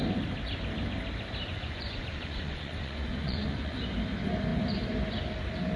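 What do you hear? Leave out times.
Distant Airbus A319 jet rumble carrying a faint steady whistle, the howl of the wing's fuel over-pressure protector (FOPP) cavities.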